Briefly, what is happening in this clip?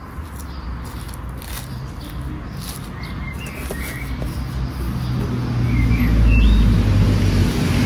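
A car driving past.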